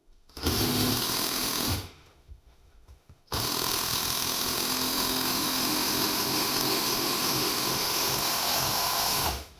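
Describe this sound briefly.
Cordless drill running in bursts: three short runs.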